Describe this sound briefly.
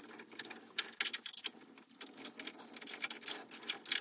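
Rapid, irregular metallic clicking and ticking as Allen keys turn a screw out of a scooter's rear suspension bracket.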